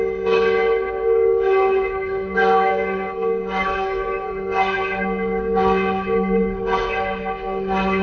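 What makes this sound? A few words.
church bell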